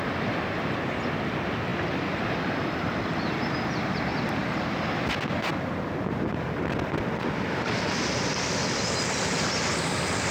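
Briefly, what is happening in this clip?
Swollen, muddy river in flood rushing steadily over rocks, a constant rushing noise.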